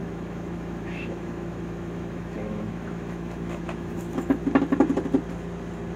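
A steady low hum of machinery runs throughout. About four and a half seconds in, a short, loud run of pitched vocal sounds lasts about a second.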